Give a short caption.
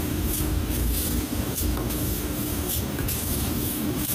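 Hairbrush drawn through long hair.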